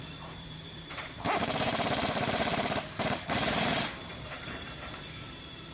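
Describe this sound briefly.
Air-powered tool hammering in rapid bursts against the steel frame of a manufactured-home floor.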